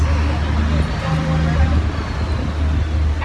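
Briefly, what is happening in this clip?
A small passenger boat's engine running with a steady low drone as the boat gets under way, no longer cutting out.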